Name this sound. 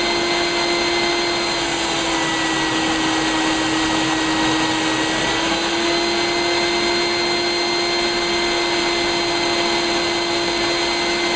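shop vac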